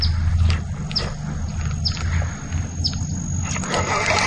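A bird calling: short, high chirps that fall in pitch, repeating about once a second, over a thin steady high whine.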